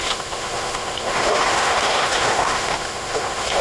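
Water sloshing and trickling with scattered light clicks, swelling louder to a brief rush about one and a half to two and a half seconds in.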